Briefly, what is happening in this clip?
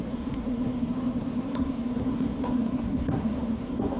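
Scattered light clicks and ticks as small screws and a small screwdriver are handled against a carbon-fibre drone frame.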